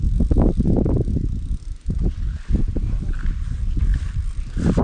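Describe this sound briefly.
Wind buffeting the microphone in loud gusts, with a fishing reel being wound as a carp is played on a bent rod.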